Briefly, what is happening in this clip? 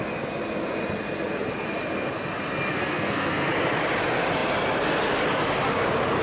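Jet noise of a Comac ARJ21-700 climbing out after take-off from its two rear-mounted turbofans.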